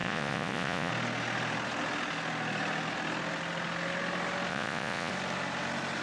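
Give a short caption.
Tractor engine running steadily.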